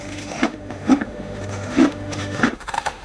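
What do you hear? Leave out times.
Ice being bitten and chewed, with sharp cracks and crunches at an irregular pace.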